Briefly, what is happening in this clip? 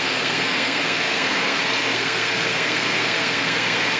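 A machine runs steadily and loudly.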